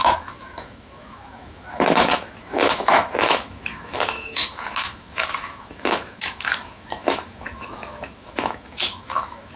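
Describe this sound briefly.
Close-miked biting and slow chewing of a hard white clay bar.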